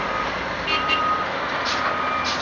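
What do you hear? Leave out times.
A heavy-equipment backup alarm beeping over and over, over the steady running of diesel engines, from a Hyundai wheeled excavator and an ex-military Kenworth dump truck.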